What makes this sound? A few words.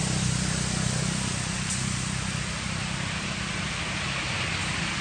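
motor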